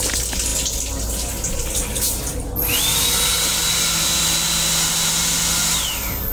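Hand dryer built into the sink unit of a Metro-North M7 railcar restroom: its motor spins up with a rising whine about two and a half seconds in, blows with a steady high whine and hiss for about three seconds, then winds down near the end. Irregular rustling and knocks come before it, over a steady low rumble.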